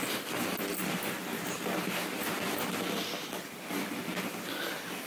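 Beagle puppy wriggling on her back on a shiny beanbag: the cover rustles and scuffs irregularly, with a few sharp clicks.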